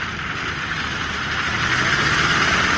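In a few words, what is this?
aircraft engine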